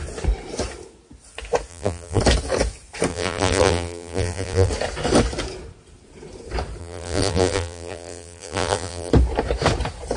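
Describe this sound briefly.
Cat rubbing and rolling on a corrugated cardboard scratcher, the cardboard crackling and rasping under its body in bouts with short pauses, with some low thumps.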